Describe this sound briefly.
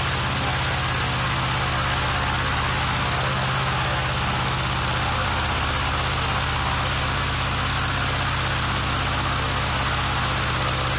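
Piston engine of a small single-engine light aircraft running steadily at idle during a ground run, with a loud, even low hum that does not change.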